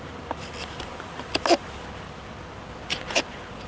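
Knife carving a green hazel stick: a handful of short, sharp cuts and scrapes of the blade through the wood, the loudest about one and a half seconds in.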